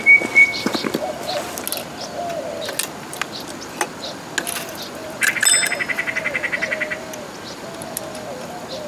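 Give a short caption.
Wild birds calling.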